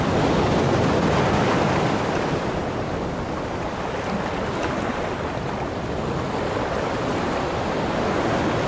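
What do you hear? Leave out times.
Wind-driven waves on a lake breaking and washing onto a shingle shore.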